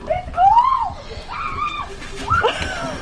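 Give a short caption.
Excited human yelling and screaming: long rising-and-falling whoops.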